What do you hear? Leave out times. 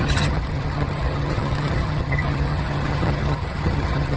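Heavy rain pouring down, a steady hiss over the low, even rumble of a vehicle on flooded streets, with a few faint clicks.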